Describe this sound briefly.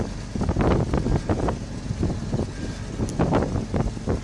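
Wind buffeting the microphone in irregular, loud gusts.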